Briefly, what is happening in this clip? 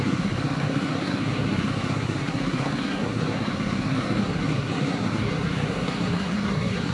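Honda Shadow VLX 600's 583 cc V-twin idling steadily, just after being started.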